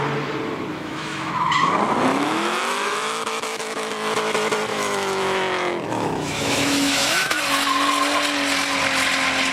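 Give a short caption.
Drift cars at full throttle: engines revving hard, their pitch swinging up and down through the rev range, while the rear tyres squeal and hiss in long slides.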